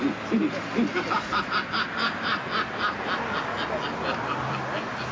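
A brief bit of voice, then a rapid cackling laugh of even pulses, about five a second, lasting some four seconds and thinning out near the end.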